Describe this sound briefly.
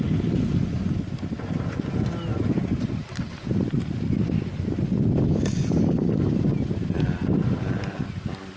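Low rumbling outdoor background noise that swells and fades, with faint murmured voices.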